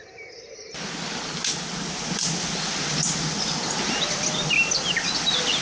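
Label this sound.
bird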